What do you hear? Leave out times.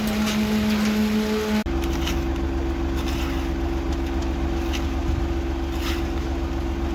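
Steady drone of a concrete mixer truck's engine as concrete runs down its chute. In between, a different steady machine drone runs under scattered scrapes and knocks of a hand scoop and trowel working fresh concrete into steel test-cylinder moulds.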